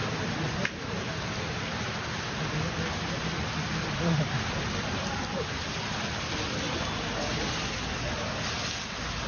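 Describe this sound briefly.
Heavy rain pouring onto a wet asphalt road: a steady, dense hiss of drops hitting the surface.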